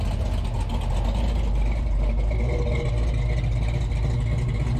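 The big-block V8 of a 1968 Chevelle SS 396 running steadily at low speed as the car rolls slowly past close by, with a deep, even exhaust note.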